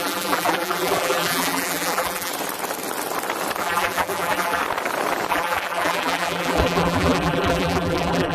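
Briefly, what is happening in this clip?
Wind rushing over the microphone of a camera mounted on a moving motorcycle.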